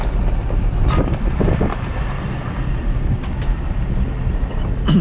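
Car driving slowly on a rough dirt track, with a steady low rumble of engine and tyres and wind buffeting the microphone at the open window.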